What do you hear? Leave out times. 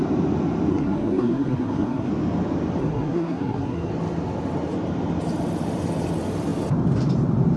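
Steady rumble of an Airbus A330-300 airliner's engines and airflow heard inside the cabin.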